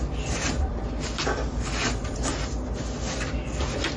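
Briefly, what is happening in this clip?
Metal spoon scraping and clicking against a stainless steel mixing bowl in short, irregular strokes as firm butter is mashed into cinnamon sugar.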